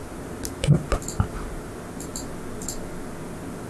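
Computer mouse and keyboard clicks: three sharp clicks close together about a second in, the first the loudest with a dull knock to it, then a few faint ticks.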